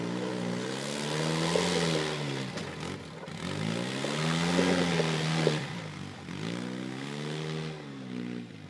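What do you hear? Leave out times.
Side-by-side UTV engine revving up and down in repeated swells as it climbs a steep rocky ledge.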